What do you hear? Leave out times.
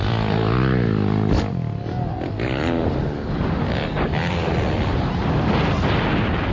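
Gasoline pit bike engines revving up and down again and again as they race close by, over heavy wind rush on a helmet-mounted camera.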